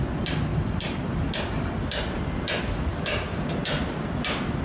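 Evenly paced sharp knocks, about ten in a row at a little under two a second, typical of a hammer striking steel, over a steady low rumble.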